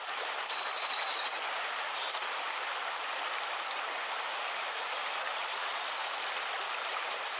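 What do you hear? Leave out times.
Nature-sounds recording of running water with birds singing over it.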